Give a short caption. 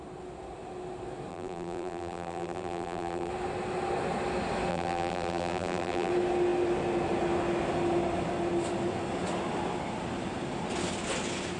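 Electric trains running through a station. First an S-Bahn electric multiple unit pulls away.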